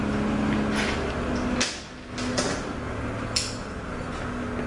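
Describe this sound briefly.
Several sharp clicks and knocks of metal parts being worked inside a Ford 4R100 automatic transmission case as the overdrive clutch piston and its snap ring are taken out, over a steady low hum.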